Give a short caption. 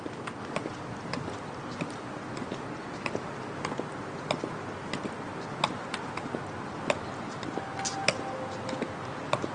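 Footsteps of 10-inch-heeled Pleaser BEYOND-2020 platform boots on concrete.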